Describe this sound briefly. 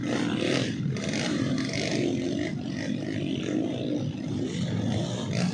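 Dirt bike engines running, mixed with the voices of spectators.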